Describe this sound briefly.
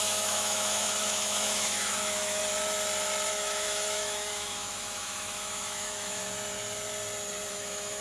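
Thunder Tiger Mini Titan electric RC helicopter spooling up on the ground.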